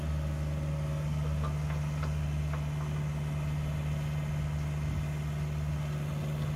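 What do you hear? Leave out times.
Takeuchi mini excavator's diesel engine running steadily while it digs.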